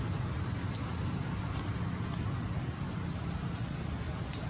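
Steady low rumble and hiss of outdoor background noise, with faint short high chirps repeating throughout and a couple of sharp clicks near the end.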